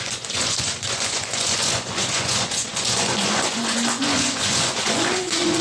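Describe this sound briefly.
Plastic snack wrappers and a potato chip bag crinkling as they are handled, in repeated rustling bursts.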